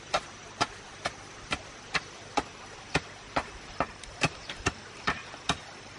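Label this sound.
knife chopping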